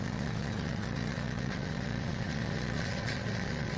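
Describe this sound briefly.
Craftsman lawn tractor engine running at a steady speed while towing a land plane, with gravel scraping and rattling under the drag.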